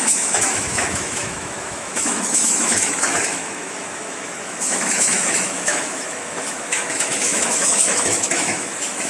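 Automatic corrugated-carton partition assembly machine running as it slots cardboard dividers together: steady machine noise with frequent short knocks and clacks, and a high hiss that comes and goes.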